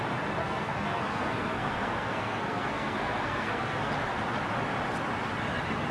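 Steady city traffic noise: a continuous low hum and rumble with an even hiss over it, and no distinct bird calls standing out.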